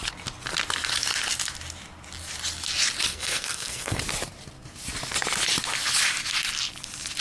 Paper being shuffled around, pencils being rolled on a table, and misc. office equipment being handled on a table. Useful for cropping out one or two sounds for your projects. I created this as foley for a stop-motion film project. I'll also upload a few individual sounds cut from this roll.